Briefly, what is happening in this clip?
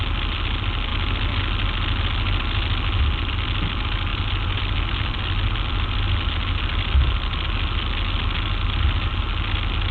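Low steady rumble of city street traffic and idling engines.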